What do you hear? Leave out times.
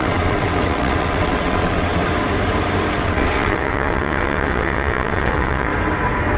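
Bizon Z056 combine harvester's diesel engine running steadily at close range.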